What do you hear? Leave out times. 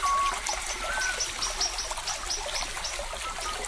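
Popping candy crackling: a dense, even stream of tiny pops and snaps, like a fizzing trickle.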